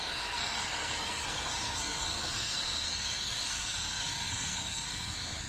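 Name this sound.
torch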